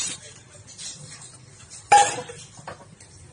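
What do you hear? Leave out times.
Metal spoon and cookware clinking and scraping at the stove.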